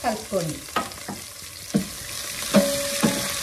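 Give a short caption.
Chopped onion and tempering spices sizzling in hot oil in a stainless steel pan, with a steady hiss.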